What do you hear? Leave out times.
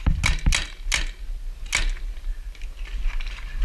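Paintball markers firing: a handful of sharp pops.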